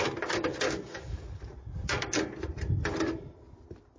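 Steel band blade of a Woodland Mills HM122 bandsaw mill being pulled off its wheels by hand for a blade change, rattling and clinking against the wheels and guides in two spells of clatter.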